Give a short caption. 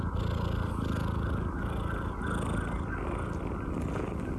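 A nursing British colorpoint mother cat and her kittens purring.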